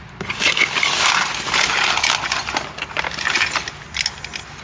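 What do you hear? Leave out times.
Gear being rummaged through and lifted out of a packed plastic ammo crate.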